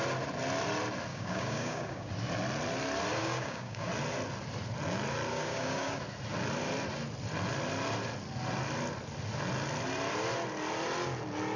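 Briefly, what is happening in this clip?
Several demolition-derby pickup truck engines revving hard, their pitch wavering and rising and falling as the trucks accelerate.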